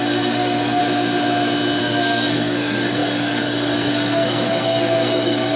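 Steady hum with an even background hiss and no distinct events: swimming-pool background ambience.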